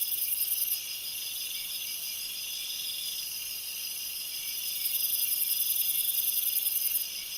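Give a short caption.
A steady, high-pitched chorus of chirping insects.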